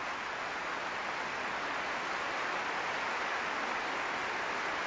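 Audience applauding, growing louder over the first two seconds and then holding steady.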